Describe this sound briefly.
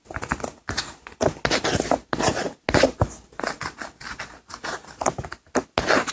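Irregular scratching, rubbing and tapping of fingers on a phone touchscreen while drawing and pinch-zooming.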